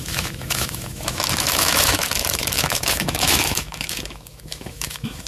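Plastic zip-lock bags of diamond painting drills crinkling and rustling as they are handled and sorted, with many small clicks. The noise is loudest in the middle and dies down near the end.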